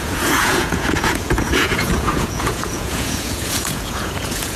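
Footsteps and leaves and stems brushing past while walking through low scrub: soft scattered rustles and light crunches, with one sharp click, like a twig snapping, about four seconds in.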